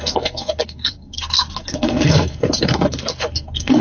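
Scattered taps, scrapes and crinkles of hands handling a taped cardboard box, with a blade starting to cut into the packing tape near the end.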